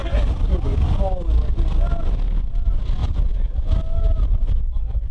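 Steady, loud rumble of a vintage BU gate subway car running on the rails, heard from inside the car.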